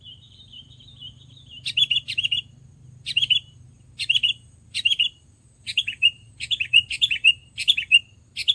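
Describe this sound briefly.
Sooty-headed bulbul (kutilang) calling.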